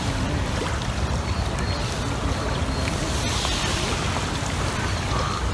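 Strong wind buffeting the microphone, a steady gusting low rumble, over the hiss of choppy water at the bank.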